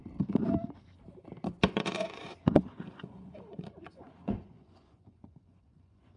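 A coin clicking and scraping against a hard tabletop as a hand rubs and handles it, with the loudest clicks about one and a half and two and a half seconds in. It grows faint in the second half.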